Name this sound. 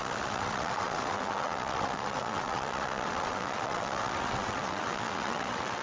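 jet airliner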